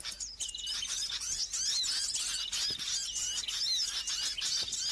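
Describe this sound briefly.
Bird-lure recording of sooty-headed bulbuls (kutilang) calling excitedly: a loud, unbroken, busy chatter of many overlapping high chirps.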